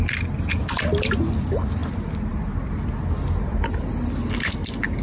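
Small water splashes and drips, with a few sharp clicks from a die-cast toy car on the stone edge of a pool, over a low steady hum.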